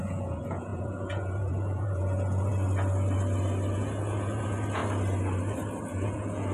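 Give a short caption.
Komatsu PC200 long-arm excavator's diesel engine running steadily under working load, with occasional sharp knocks.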